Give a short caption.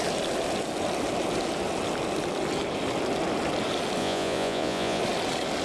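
Propane camp stove burning steadily under a cast-iron skillet of hot olive oil, a continuous rushing sizzle as pieces of grouse are laid into the pan.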